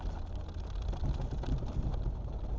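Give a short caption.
Land Rover engine running off-road at low revs.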